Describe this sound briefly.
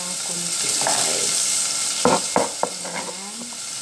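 Garlic sautéing in hot oil in a metal pot, sizzling steadily while a wooden spoon stirs it, with frequent clicks and knocks of the spoon against the pot.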